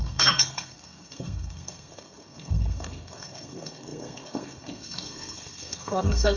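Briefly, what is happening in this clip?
Wet semolina halwa bubbling in a pan while a wooden spatula stirs it steadily.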